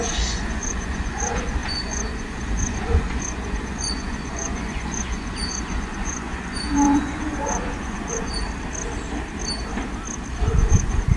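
Crickets chirping in a steady rhythm, about two chirps a second. A low rumble builds in the last few seconds as the DEMU train draws nearer.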